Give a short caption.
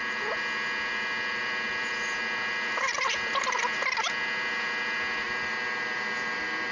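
On-demand rain barrel pump running with a steady hum while water from a garden hose pours into a plastic watering can.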